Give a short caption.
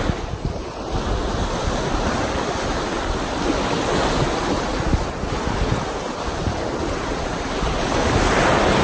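Choppy lake waves breaking and washing onto the shore, the surf surging and easing with each wave.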